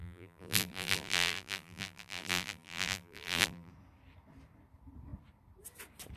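Rubbing and scraping close to the microphone: about five rough strokes in quick succession in the first half, then a few faint clicks and rubs.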